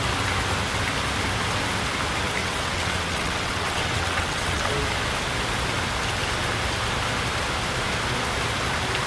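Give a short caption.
Steady rainfall, an even hiss of many drops that holds at one level without letup.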